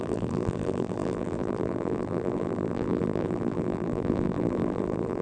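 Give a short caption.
Steady rolling noise of a touring bicycle ridden along a paved road, with a faint even hum.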